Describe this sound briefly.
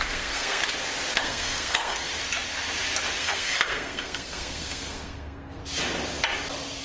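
Portable band saw cutting through steel pipe clamped in a chain pipe vise: a steady rasping noise that runs on.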